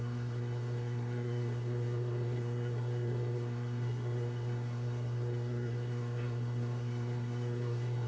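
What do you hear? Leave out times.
hOmeLabs compact countertop dishwasher running early in its wash cycle: a steady, loud electric hum with a low buzzing tone. This is the most noise it makes.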